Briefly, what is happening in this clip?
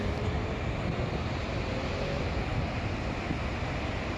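Steady roar of Niagara Falls' Horseshoe Falls and the rapids above its brink, with wind buffeting the microphone.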